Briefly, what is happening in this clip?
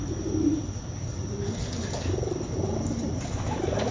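Young homing pigeons cooing softly, a series of low, soft coos.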